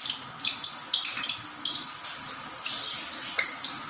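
Bottle-gourd and gram-flour kofta batter deep-frying in hot oil in a steel kadhai: a steady sizzle with many small crackles and pops.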